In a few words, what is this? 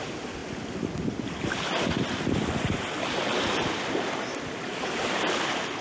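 waves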